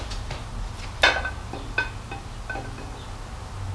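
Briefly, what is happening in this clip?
Steel camshaft being slid into a Ford 429 big-block's cast-iron block, its lobes and journals clinking against the cam bearings and bores: scattered light metallic clinks that ring briefly.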